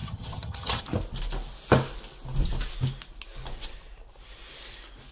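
Footsteps and wooden knocks and scrapes as a person steps in through a doorway, with a sharp knock about two seconds in.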